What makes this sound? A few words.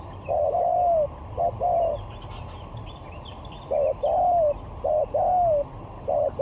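dove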